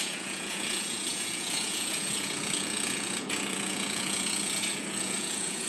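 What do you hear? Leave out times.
YAG laser welding machine firing, a rapid rattling buzz of laser pulses over a steady high whine.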